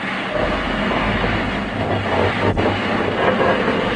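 A steady low rumble with hiss, and a low hum that comes in about half a second in.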